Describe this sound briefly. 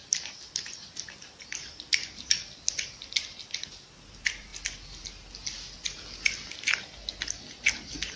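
A cat chewing and licking food from a plate: faint, irregular wet clicks and smacks of its mouth.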